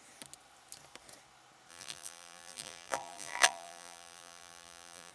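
Light scattered clicks and snips of wire strippers working on thin insulated wire, with two sharper clicks a little over two and a half seconds in, the second ringing briefly.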